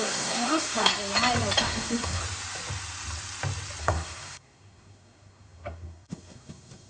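Pork belly, shallots and garlic sizzling in a frying pan in a little water while a wooden spatula stirs them. About four and a half seconds in, the sizzling cuts off abruptly to a quieter stretch of light knife taps chopping green onions on a wooden cutting board.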